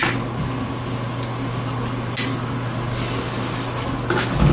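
Two sharp clicks about two seconds apart from the trigger of a long utility lighter, then soft knocking and rubbing near the end as a tealight is moved on a wooden board.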